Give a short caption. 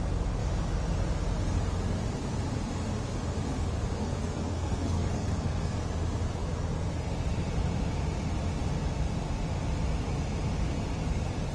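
Cabin noise of a Robin DR 400 light aircraft on a slip landing: a steady, loud rush of airflow and engine.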